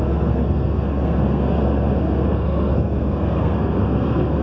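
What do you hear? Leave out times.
Steady road and engine noise heard inside a car cruising on a paved highway, mostly a deep, even rumble.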